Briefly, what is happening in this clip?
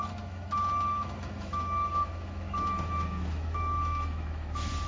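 Natural-gas Peterbilt 520 front-loader garbage truck with a McNeilus Contender body emptying a dumpster.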